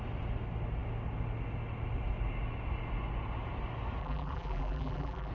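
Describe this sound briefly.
Motor vehicle driving at a steady pace: continuous engine and road noise with a low hum.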